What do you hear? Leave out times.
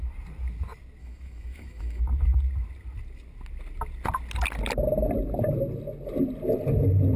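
Water against a waterproof action-camera housing.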